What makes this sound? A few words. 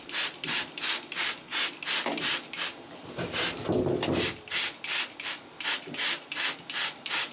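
plant cleaning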